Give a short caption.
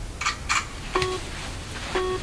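Start countdown from a training app on a phone.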